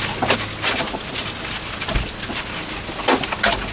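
Gloved hands wrestling a rubber tire onto the upper wheel of a 17-inch bandsaw: scattered taps, rubbing clicks and knocks against the wheel and cabinet, with two sharp knocks a little after three seconds.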